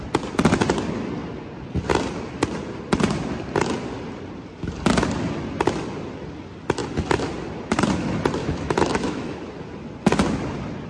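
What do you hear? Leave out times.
Fireworks display.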